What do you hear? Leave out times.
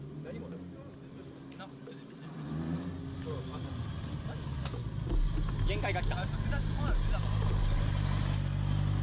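A motorcycle engine grows louder as the bike comes up close, with a couple of short surges.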